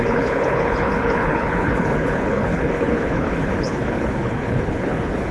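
Airbus A380's jet engines at taxi power, heard from a distance as a steady rumble with a faint whine that fades about halfway through. A fast run of high chirps plays over it for the first second or so, and a single short chirp comes near the end.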